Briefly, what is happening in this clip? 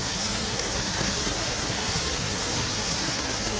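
Steady rushing hiss of flowing creek water, even and unbroken.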